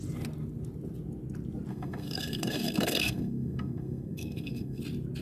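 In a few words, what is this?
fishing tackle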